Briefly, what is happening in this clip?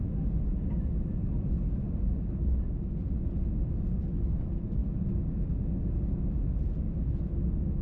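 Airbus A320 cabin noise: a steady, loud low rumble of the engines and airframe under a constant hum, with faint light ticks and rattles.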